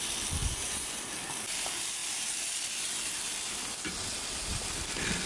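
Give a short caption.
Walleye pieces frying, a steady sizzle with a few faint ticks.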